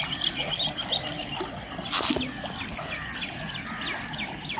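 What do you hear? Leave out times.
Birds chirping and calling over the steady rush and trickle of water flowing along a concrete-lined irrigation canal.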